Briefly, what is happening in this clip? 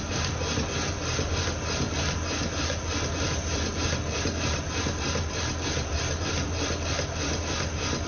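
Stuart model beam engine running steadily on compressed air: a regular, rhythmic puffing of exhaust air, even at both ends of the stroke.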